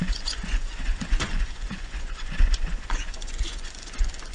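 Yacht deck winch being cranked by hand, its pawls clicking irregularly, under a heavy rumble of wind on the microphone.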